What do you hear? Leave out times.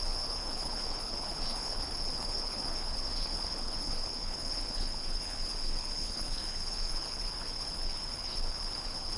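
Steady, high-pitched chorus of night insects trilling without a break.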